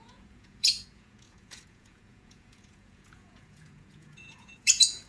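Lovebirds calling: a short shrill chirp about half a second in and a louder doubled shriek near the end, with a faint click between.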